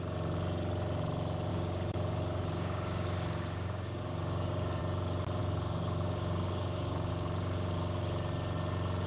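Motor of a small outrigger boat running steadily while the boat travels, a loud, even engine drone that comes in abruptly at the start and holds at a constant pitch.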